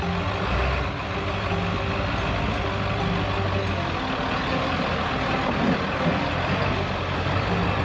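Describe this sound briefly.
Off-road truck engine running under load as it crawls the rocks, its note shifting up and down over a steady hiss.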